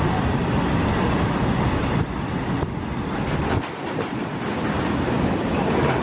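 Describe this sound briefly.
A WAG-12B electric freight locomotive's air horn sounds three long blasts.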